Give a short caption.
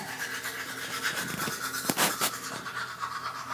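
A child brushing her teeth with a toothbrush, steady scrubbing with a few sharp clicks and knocks along the way.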